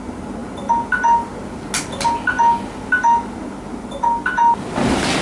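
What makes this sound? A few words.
phone alarm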